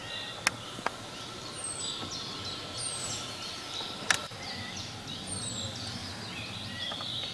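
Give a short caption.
Small forest birds singing and calling: assorted chirps and trills.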